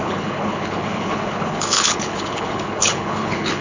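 Crunching bites into the crispy coated skin of a piece of fried chicken. The loudest crunch comes about two seconds in and a smaller one a second later.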